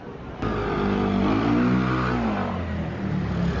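A motor vehicle's engine passing close by. It starts suddenly about half a second in, its pitch rises and then falls, and it fades out near the end.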